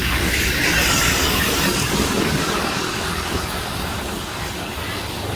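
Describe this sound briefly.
Road traffic running past, with vehicle horns tooting now and then over a steady low rumble. The sound changes abruptly a few times.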